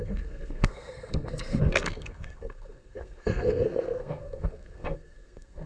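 Water churning and bubbling against an underwater camera in irregular surges, with a few sharp knocks on the camera body, one about a second in and another about two seconds in.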